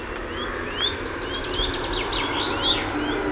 Buchet, Deutschland - Vogelwettschreien / Birds battle
Zwei Vögel schreien um die Wette, auf der westlich gelegenen Straße fährt ein Bus, ein Flugzeug fliegt über das Gebiet.
Two birds crying for the bet, a bus drives on the westerly street, a plane flies over the area.
Germany, Germany